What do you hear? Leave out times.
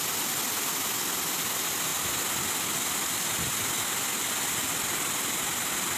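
Steady rushing roar of monsoon waterfalls and running water pouring down the hillside.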